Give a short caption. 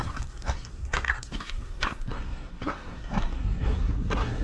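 A hiker's footsteps on a mountain ridge trail: a steady run of sharp steps.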